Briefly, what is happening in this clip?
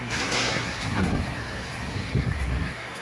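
Hunter Road Force wheel balancer spinning a truck tire and wheel through a runout measurement, with a steady low motor hum.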